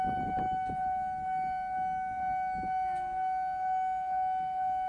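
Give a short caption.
Railway level-crossing warning bell sounding a steady, pulsing tone throughout.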